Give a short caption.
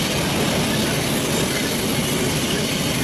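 Loaded covered hopper cars of a long potash freight train rolling by on a curve: a steady rumble of wheels on rail, with faint high wheel squeal coming and going.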